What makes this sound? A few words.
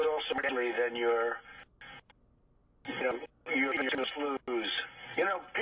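male speech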